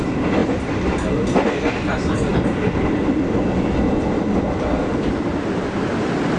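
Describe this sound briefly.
Interior noise of a moving stainless-steel passenger train coach: a steady rumble of the running train.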